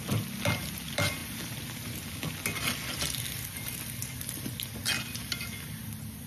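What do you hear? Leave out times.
Battered crab sticks deep-frying in a wok of hot oil, sizzling steadily, with several sharp clicks of metal tongs and a slotted spoon knocking against the wok as the pieces are turned and lifted out.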